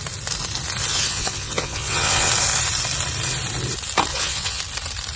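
Salmon frying, a steady sizzle, with a sharp click a little over three and a half seconds in.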